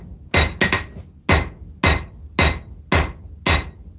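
Blacksmith's hammer striking a hot 1095 high-carbon steel knife blade on an anvil, about two blows a second with a close double strike near the start. Each blow rings briefly. The strikes are forging the blade's edge bevel.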